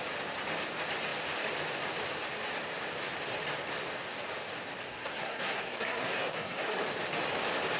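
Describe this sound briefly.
Heavy rain hammering on a corrugated tin roof: a dense, rapid patter of drops striking the metal sheets.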